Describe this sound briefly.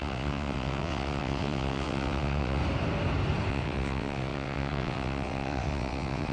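City street traffic with a diesel city bus running close by.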